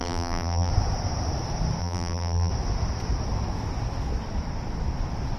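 Steady outdoor insect chorus, an even high-pitched buzz that does not change, over a low rumble.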